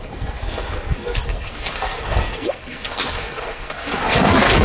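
Shallow lake water lapping and sloshing among rocks close to the microphone, with small drips and clicks, then a louder splash and rush of water about four and a half seconds in.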